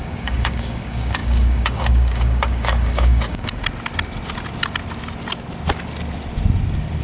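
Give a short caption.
Hand ratchet clicking in short irregular runs as the lower oil pan bolts are run in.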